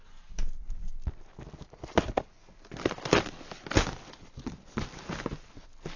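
Cardboard shipping box and bubble-wrap packing being handled, with irregular rustling, crinkling and scraping.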